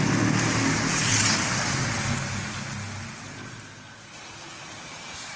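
A motor engine drones steadily and fades away over about four seconds, with a brief hiss about half a second in; a faint wash of noise remains after it.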